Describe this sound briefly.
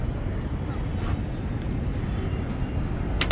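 Steady low rumble.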